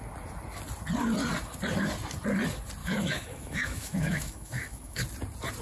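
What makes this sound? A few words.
dog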